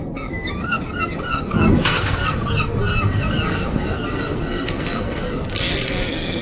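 Gulls calling again and again, several short cries a second, over a steady low rushing noise. A loud thud comes about one and a half seconds in.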